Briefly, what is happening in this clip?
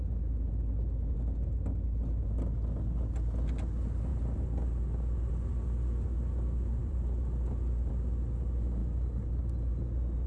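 A vehicle engine running steadily with tyre noise as it drives along a snowy gravel track: a constant low drone, with a few brief knocks from bumps along the way.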